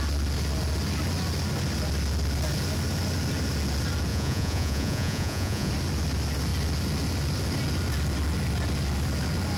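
Boat's engine running steadily under way, a loud low hum, with the rush of the churning wake water over it.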